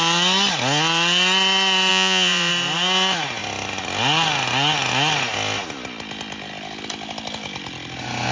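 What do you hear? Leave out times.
Two-stroke chainsaw cutting into the base of a lime tree trunk. The engine revs hard in bursts, its pitch rising and falling.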